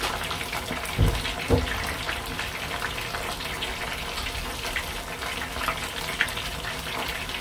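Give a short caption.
Batter-coated squid deep-frying in hot oil in a saucepan: a steady sizzle and bubbling with scattered pops and crackles.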